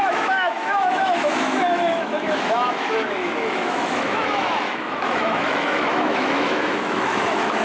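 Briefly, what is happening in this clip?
Several hobby stock race cars' engines racing around a dirt oval, their pitch rising and falling over and over as drivers get on and off the throttle through the turns. The engines of the pack overlap without a break.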